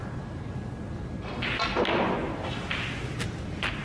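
Snooker shot: a sharp click of the cue tip striking the cue ball about two seconds in, then a louder clack as it strikes a red a moment later. A few fainter ball clicks follow as the red is potted.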